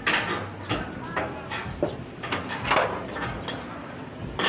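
Irregular knocks and scraping from handwork on a metal wall frame and sheeting, the sharpest knock about three seconds in, with faint voices in the background.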